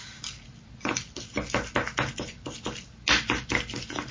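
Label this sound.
shoe figurines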